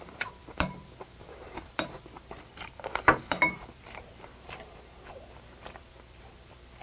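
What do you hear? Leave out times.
Close-miked eating sounds: chopsticks and a metal spoon clicking against ceramic plates, a few clinks leaving a brief ringing tone, over soft chewing of marinated cockles and rice.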